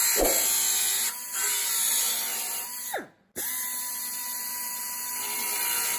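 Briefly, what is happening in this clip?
A high-speed electric power tool running steadily with a whine.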